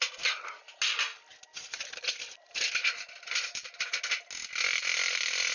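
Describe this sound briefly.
Galvanized sheet-metal ductwork being assembled, played back fast-forward: a drill whining in wavering bursts and sheet metal rattling and clattering. The sound runs in many short segments with abrupt cuts between them.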